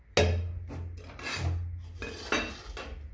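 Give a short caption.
Thin steel cutouts and a steel square being set down and slid on a metal workbench.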